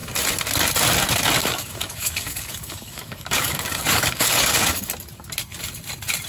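Dry kindling sticks being stuffed into a paper lunch sack: wood clattering and scraping and the paper crinkling, in several irregular bursts, the loudest about a second in and again around four to five seconds.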